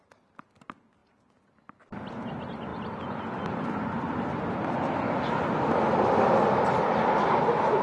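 A few sharp knocks of a tennis ball off a racket and the court. About two seconds in, a loud, even rushing noise starts abruptly, swells and then eases a little near the end.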